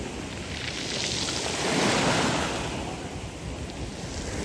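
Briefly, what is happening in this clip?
Small waves breaking and washing up a shallow shore, the surf swelling and easing a couple of times, with wind on the microphone.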